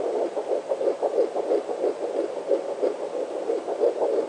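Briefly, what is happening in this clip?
Fetal heartbeat played through the loudspeaker of a Sonotech Pro handheld fetal Doppler.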